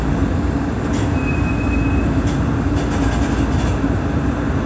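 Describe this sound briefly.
Seibu 30000 series electric train rolling slowly into its terminal platform, heard from the front cab.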